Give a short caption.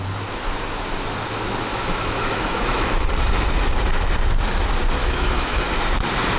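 Four-wheel-drive vehicles fording a river: engines running under load, their pitch rising and falling, with water surging and splashing around the wheels.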